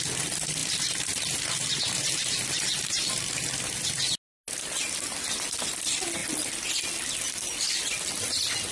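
Rain falling steadily, a dense pattering with many small drips and splashes. It breaks off for a moment about four seconds in.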